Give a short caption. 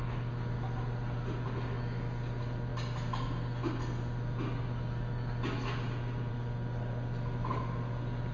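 Steady low electrical hum of a vibrating sample magnetometer system running while it holds its 10,000 oersted field set point during an automatic calibration, with a few faint clicks.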